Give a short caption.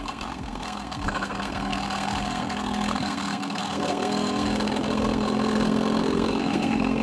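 Motorcycle engine of a SYM-powered moto araro running loud and steady through a replacement aftermarket exhaust muffler.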